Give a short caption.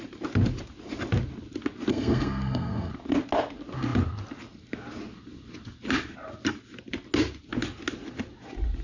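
Hands working the fabric-and-foam liner and pads inside a Scorpion EXO-AT950 motorcycle helmet: crinkling and rustling, broken by irregular sharp clicks and knocks of the helmet's plastic parts.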